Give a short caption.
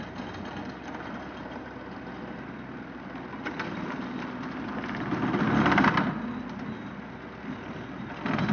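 Compact tractor engine running steadily while its rear-mounted rotary mower cuts tall grass and brush.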